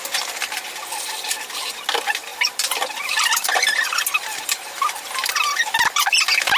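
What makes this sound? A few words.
vegetable cutting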